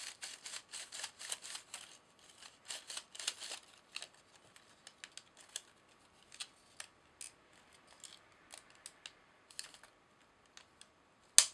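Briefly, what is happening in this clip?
Plastic film-developing spiral reel ratcheting as its two halves are twisted back and forth to wind 35mm film on, a quick run of small clicks that thins out to scattered clicks.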